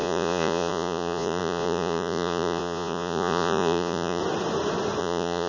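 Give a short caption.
Honey bees buzzing steadily around an open Langstroth hive, a continuous hum.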